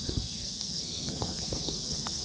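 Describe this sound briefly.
A steady high insect chorus over the soft thuds and rustle of feet running across grass.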